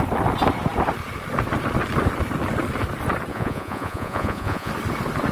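Wind buffeting the microphone: a loud, uneven low rumble and rush.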